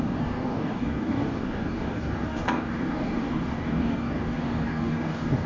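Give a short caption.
Traffic on a busy city road: cars and buses driving past.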